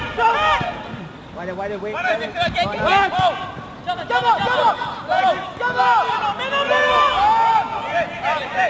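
Indistinct talking from several people's voices, overlapping and continuing without a break, over faint outdoor background noise.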